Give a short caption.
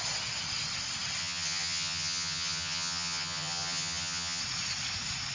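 Several BAE Hawk T1 jets' Adour turbofan engines running at taxi power: a steady, loud jet whine with a high whistle over a low rush.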